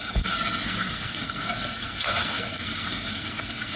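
Steady running water from a hot tub's spillover, with one sharp click a little past halfway. Water splashes near the end as a thrown golf ball is caught in the tub.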